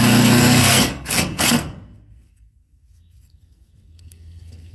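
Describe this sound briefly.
Power drill driving a washered self-drilling roofing screw into a corrugated metal roof panel.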